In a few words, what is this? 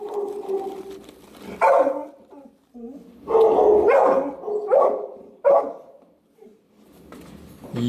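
dog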